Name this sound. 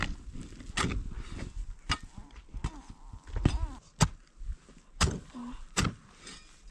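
hoe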